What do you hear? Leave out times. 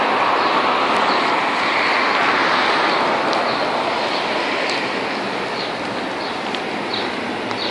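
Outdoor street ambience: a steady wash of distant traffic noise.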